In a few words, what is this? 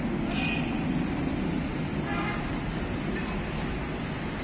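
road traffic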